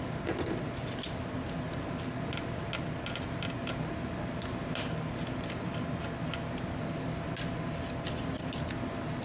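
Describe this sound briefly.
Irregular small clicks and taps of a screwdriver and fingers on the plastic and metal parts inside an MSI GE76 Raider laptop as it is taken apart, over a steady background hum.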